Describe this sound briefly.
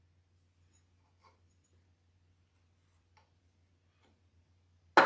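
Scratchy rubbing of metal against an aluminum angle on a wooden table.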